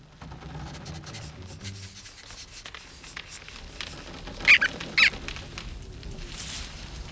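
Two short high squeaks about half a second apart, some four and a half seconds in, over a soft low rumble.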